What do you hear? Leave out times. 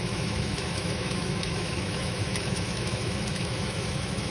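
Marinated chicken breasts sizzling in a ribbed grill pan, a steady hiss with small spatter pops over a constant low hum.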